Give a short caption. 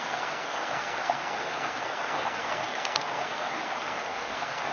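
A stream flowing steadily.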